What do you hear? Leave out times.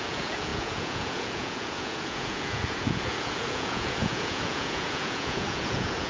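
Steady rushing of ocean surf washing over a rocky shore.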